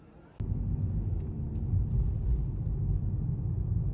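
Low, steady rumble of a car driving, with road and engine noise heard from inside the cabin. It starts abruptly about half a second in.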